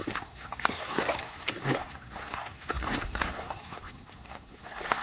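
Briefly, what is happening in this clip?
Feet wading through shallow water over mud, an irregular run of sloshing splashes with each step.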